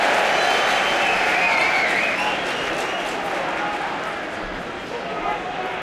Football-match Cheering Large-crowd Ambience .stereo
Loud cheer at the start and falls quickly
Recording of the football game at Wimbledon Stadium, sitting in the upper stands, the cheering crowd is rather distant leading to some losses high frequencies
Recorded in stereo with spaced A/B Omni
cheers, crowd, fans, football, game, match, shouting, soccer